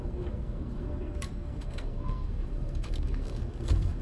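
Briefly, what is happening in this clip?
City street ambience: a steady low rumble of traffic, with a few sharp clicks.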